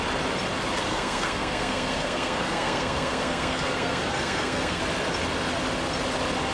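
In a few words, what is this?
siren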